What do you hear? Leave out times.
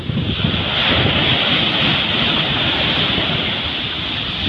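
Sea surf washing up a sandy beach.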